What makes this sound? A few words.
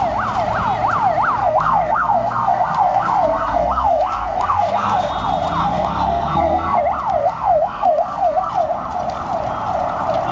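siren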